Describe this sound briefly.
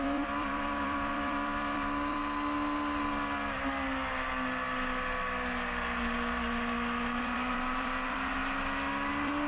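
BMW S1000RR's inline-four engine pulling hard at high revs on track. Its note sags and climbs again several times as the rider rolls off and gets back on the throttle.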